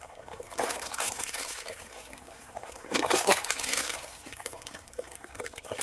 Croissy-Sur-Seine, France - River Seine
Recording of the quiet river Seine near the Bougival sluice.